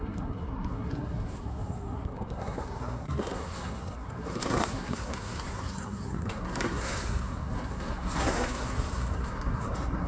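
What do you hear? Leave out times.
Steady low wind rumble on an action-camera microphone, with a few short sharp knocks as a spinning rod and reel are handled while a peacock bass is reeled in and landed.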